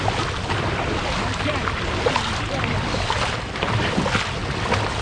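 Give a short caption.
Dragon boat paddles stroking through the water as the boat glides, under a steady rush of wind on the microphone.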